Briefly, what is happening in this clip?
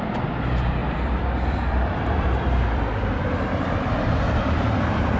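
A motor vehicle's engine running close by.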